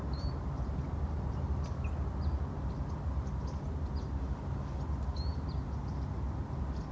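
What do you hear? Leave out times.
Small birds chirping, short high calls scattered throughout, over a steady low rumble.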